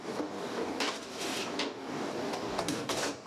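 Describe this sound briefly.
Metal charbroiler grates being lifted off and set down, with irregular sharp metallic clanks and knocks over a steady hum.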